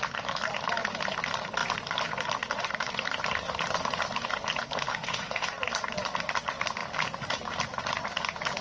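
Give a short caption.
Crowd applauding steadily, a dense continuous patter of many hands, with voices mixed in.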